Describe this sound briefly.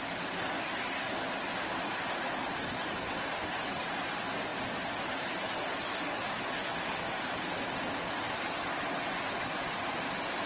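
ZZS SC1680 horizontal hammer mill crushing scrap steel paint buckets, with its feed and discharge conveyors running: a loud, steady, dense mechanical noise.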